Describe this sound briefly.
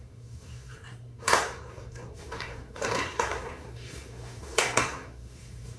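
Small makeup items clattering as they are rummaged through and set down on a bathroom counter.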